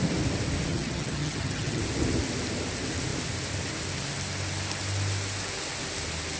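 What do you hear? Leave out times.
Thunder rolling over steady rain.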